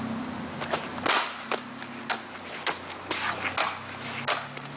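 Skateboard clacking on a hard court surface during freestyle tricks: a run of sharp clacks as the tail and wheels slap down, roughly one every half second to a second, the loudest about a second in.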